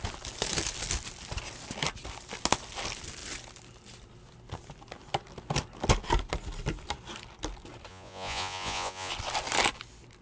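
Plastic shrink wrap crinkling and tearing as it is stripped off a cardboard box of trading-card packs, then several knocks as the box is opened and the wrapped packs are lifted out and stacked, with more crinkling of pack wrappers near the end.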